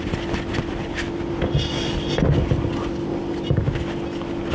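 Hands rolling small balls of buttery cheese dough between the palms, with a few soft thumps as balls are set down on a metal baking sheet, the loudest about two seconds in.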